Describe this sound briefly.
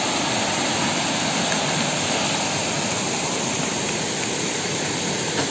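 River water rushing steadily over rocks and small rapids, a continuous even roar.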